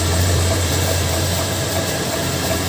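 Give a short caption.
Kubota DC70 Plus combine harvester's diesel engine running steadily with a deep, even hum while the machine drives forward harvesting rice.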